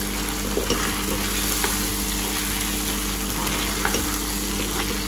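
Thick paneer masala gravy sizzling gently in a kadai on a low flame while a wooden spatula stirs it, with a few soft scrapes of the spatula against the pan.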